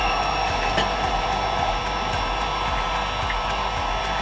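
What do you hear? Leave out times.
MAILTANK SH-28 2000 W heat gun running steadily, its fan blowing hot air in an even rushing hiss with a faint steady whine.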